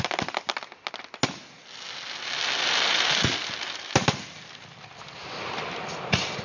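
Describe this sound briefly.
Fireworks display.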